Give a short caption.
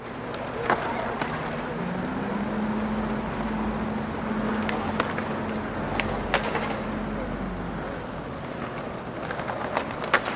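Skateboard on paving.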